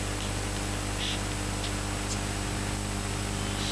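Steady electrical hum from a microphone and sound system, with a few short, faint hisses of 's' sounds as someone whispers a prayer into the microphone.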